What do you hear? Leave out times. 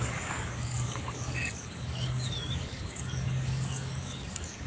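Outdoor ambience.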